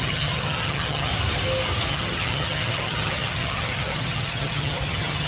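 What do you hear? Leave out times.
Steady rain falling on wet pavement, an even hiss, with a low rumble underneath.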